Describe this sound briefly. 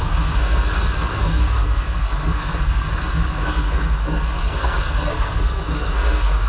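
Steady low rumble of wind on the microphone over water rushing along a sailboat's hull as it sails.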